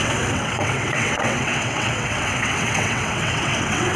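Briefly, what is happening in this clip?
Sliced onions sizzling in hot oil in a kadai on medium flame, frying down towards dark brown.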